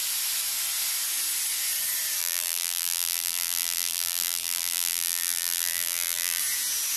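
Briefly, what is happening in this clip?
Angle grinder cutting the excess fiberglass edge off a helmet shell. It is first switched on briefly and winds down with falling pitch.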